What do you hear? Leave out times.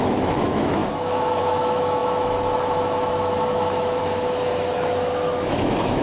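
Metro train running through an underground station: a loud rumble of wheels on rail with sharp clicks.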